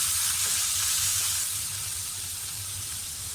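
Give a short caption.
Sliced onions sizzling in hot oil in a wok while being stirred with a wooden spatula.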